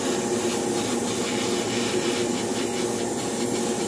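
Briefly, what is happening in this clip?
Siphon-feed airbrush hissing as it sprays paint onto a brass model locomotive part, over the steady hum of a spray booth exhaust fan.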